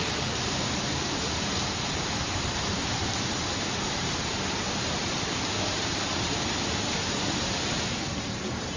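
Water jets of an automatic car-wash tunnel spraying over a car: a steady rushing hiss of spray that eases off about seven and a half seconds in.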